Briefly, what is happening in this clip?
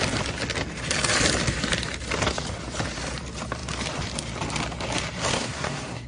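Newspaper wrapping crinkling and rustling as it is unwrapped by hand, in fits and starts.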